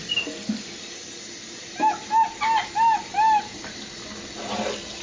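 A capuchin monkey gives a quick run of about five short calls about two seconds in, each rising then falling in pitch, over a steady hiss of running water in a sink.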